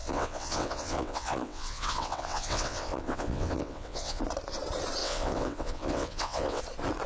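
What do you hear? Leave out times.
Freezer frost being bitten and chewed: a dense, steady run of crisp crunches and crackles.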